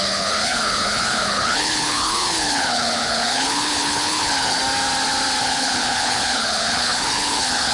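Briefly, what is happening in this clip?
FPV quadcopter's brushless motors and propellers whining loudly, heard close up from the onboard camera. The buzzing pitch rises and falls again and again as the throttle changes.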